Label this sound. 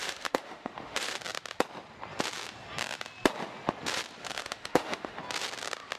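fireworks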